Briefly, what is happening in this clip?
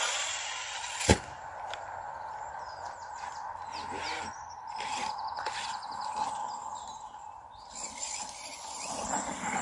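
Large-scale off-road RC cars running on a dirt track: motors whining and revving, loudest in three passing rushes.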